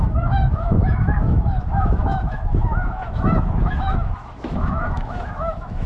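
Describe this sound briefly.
Many snow geese honking at once: a dense, continuous chatter of overlapping high calls, with intermittent low rumbling underneath.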